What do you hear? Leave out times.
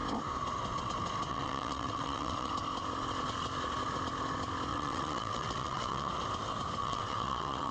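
Two-stroke dirt bike engine, the rider's TM EN300 TPI, running steadily at a constant loud level while riding on a trail.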